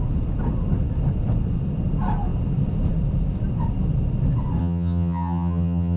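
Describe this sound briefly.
Running noise of a KiHa 85 series diesel multiple unit heard on board: a steady low rumble with scattered clicks from the track and faint brief squeaks.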